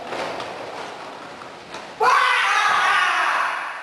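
A loud shout breaks out abruptly about two seconds in and holds for about a second and a half, after a softer noisy stretch.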